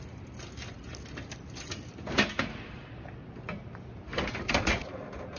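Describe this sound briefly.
Keys jangling on a keyring as a key is turned in the lock of a Key Master arcade cabinet and its metal door is swung open, giving a few sharp clicks and knocks.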